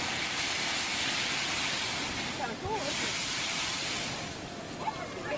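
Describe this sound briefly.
A man-made geyser's water jet spouting from a rock formation.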